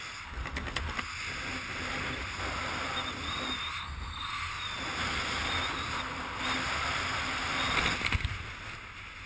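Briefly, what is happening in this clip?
Wind rushing and buffeting over a helmet camera's microphone as a skydiver descends under an open parachute canopy, gusting and easing.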